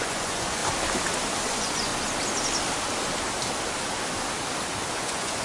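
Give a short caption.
Steady outdoor ambience.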